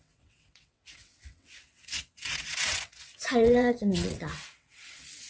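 A sheet of origami paper rustling and tearing apart by hand along its crease, in several short noisy strokes that start about one and a half seconds in.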